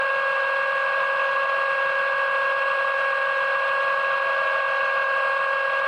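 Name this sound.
underwater scooter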